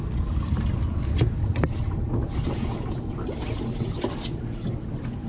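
Steady wind rumble on the microphone aboard a boat at sea, with a few sharp clicks and knocks.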